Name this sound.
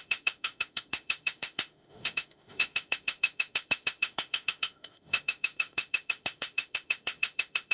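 forging hammer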